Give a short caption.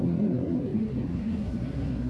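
Small single-cylinder diesel engine of a walk-behind hand tractor running steadily with a low, even hum.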